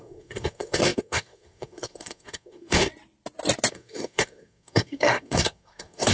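Cardboard and plastic packaging being handled and pulled apart as a toy foam-dart blaster is taken from its box: an irregular run of short rustles, clicks and knocks.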